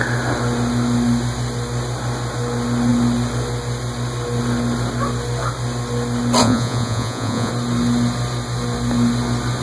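Evergo/Leslie-Locke 'banana fan' ceiling fan running on slow speed, its motor giving a steady low buzz that swells and fades about every second and a half. It is not silent, but not outrageously loud. One faint click about two-thirds of the way through.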